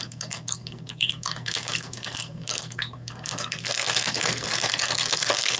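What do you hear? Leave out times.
Clear plastic snack wrapper being crinkled and torn open by hand.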